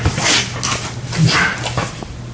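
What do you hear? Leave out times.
Husky vocalizing in short barks and whines.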